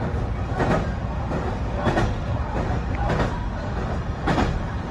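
BEC819 DENCHA battery-electric train running along the line: a steady low rumble from wheels on rail, with clacks over rail joints about once a second, some in quick pairs.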